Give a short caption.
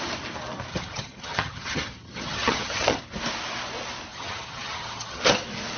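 Cardboard box and plastic wrapping rustling and scraping as they are handled, with scattered knocks.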